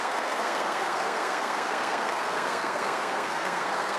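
Large audience applauding, a dense and steady clapping.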